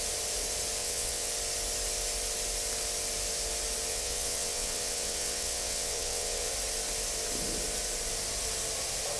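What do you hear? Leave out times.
Fog machines jetting smoke: a steady spraying hiss. Underneath is a steady hum of several held tones.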